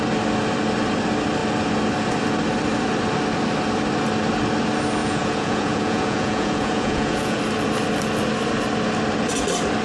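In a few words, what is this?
mechanical hum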